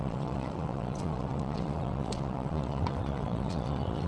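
Footsteps of a person walking on asphalt alongside a puppy on a leash: faint, irregular taps over a steady low rumble.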